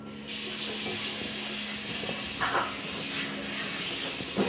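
A steady hiss, like running water or sizzling, starts abruptly about half a second in, with two short knocks over it.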